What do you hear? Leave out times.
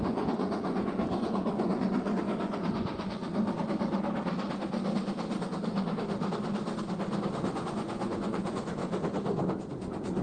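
Steam locomotive hauling a passenger train approaches and passes beneath, exhaust beating.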